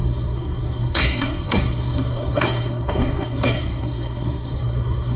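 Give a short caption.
Hand tools clinking against a John Deere 4010's bare engine block and crankshaft bearing caps.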